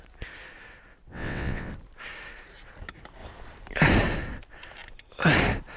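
A person breathing heavily close to the microphone: a few loud, sharp exhalations with quieter breathing between.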